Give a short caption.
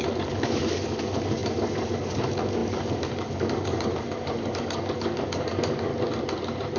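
Belt-driven metal meat grinder running steadily with a crunching crackle as it grinds Milo chocolate-malt balls into powder.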